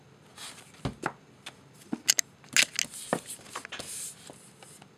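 Paperback books being handled on a small stack: a few light knocks as books are set down and picked up, the loudest about a second in, with a soft rustle of covers.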